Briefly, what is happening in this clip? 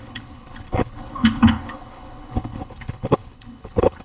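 Steel gearbox parts of a Nissan Primera P11 manual transmission clanking.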